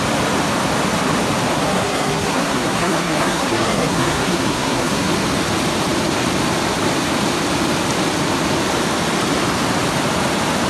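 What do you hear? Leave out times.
River water rushing over a shallow riffle: a steady, even rush with no breaks.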